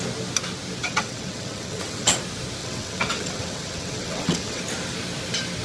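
Metal tongs clinking and scraping against a metal sauté pan and a ceramic ramekin while green beans are served out: a scatter of short sharp clinks, the loudest a little past one and a half seconds in, over a steady low hum.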